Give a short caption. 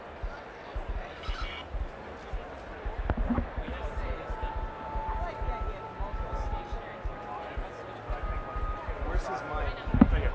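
Busy convention hall din.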